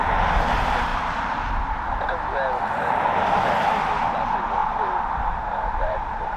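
Airbus A320 jet engines on landing approach, a steady rushing noise with a held tone, under gusty storm wind buffeting the microphone.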